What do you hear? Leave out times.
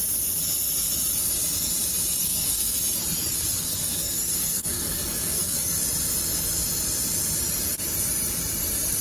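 Oxy-fuel brazing torch flame hissing steadily while a new copper-piped thermostatic expansion valve is brazed into a refrigerant line.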